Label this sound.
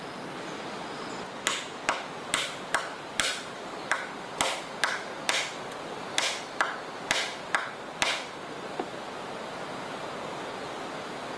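hammer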